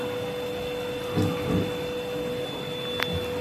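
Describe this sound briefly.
A steady humming tone with one clear pitch runs in the background.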